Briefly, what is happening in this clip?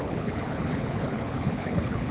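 Heavy sea surf from a big swell at high spring tide breaking against a seawall and slipway: a continuous rushing of churning water and spray.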